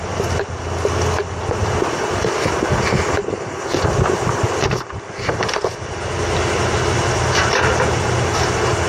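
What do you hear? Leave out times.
A steady low mechanical hum.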